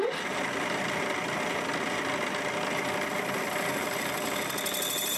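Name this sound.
lathe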